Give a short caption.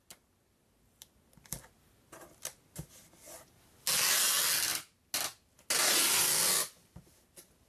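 Packing tape pulled off a tape gun in five long, loud screeching pulls while a cardboard box is sealed, with short clicks and taps of the dispenser and hands on the box between pulls.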